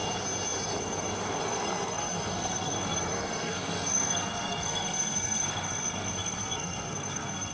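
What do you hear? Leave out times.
Aérospatiale SA315B Lama helicopter running at flight power while it hovers low: a steady high-pitched whine from its Turbomeca Artouste turboshaft over a low drone from the rotor and drive, holding even throughout.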